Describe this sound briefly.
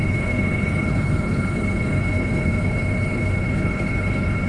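Helicopter running steadily: a loud low rumble with several constant whining tones above it, holding unchanged throughout.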